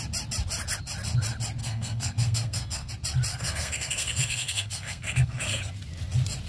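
Greater coucal nestlings begging at the nest with a rapid, even rasping, about six pulses a second, which fades out about four and a half seconds in, over a low rumble.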